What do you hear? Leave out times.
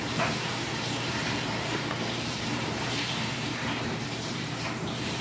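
Soft handling sounds of a banana being broken off the bunch and peeled over a plastic cutting board.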